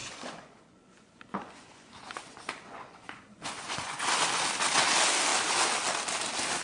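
Tissue paper being handled while a package is unwrapped: faint scattered rustles and light taps at first, then loud, continuous crinkling from about three and a half seconds in as the paper is pulled open.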